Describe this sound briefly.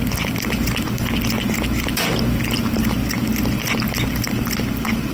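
A cat lapping milk from a cereal bowl: a quick, steady run of faint wet licks, with a couple of louder clicks.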